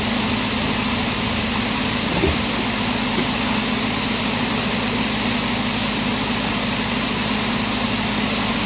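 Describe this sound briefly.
Steady mechanical hum with a hiss over it, broken by a few brief clicks.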